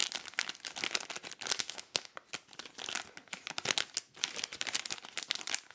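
Foil-lined blind-bag wrapper of a Star Wars Micro Machines pack crinkling and tearing as it is worked open by hand, with many quick irregular crackles.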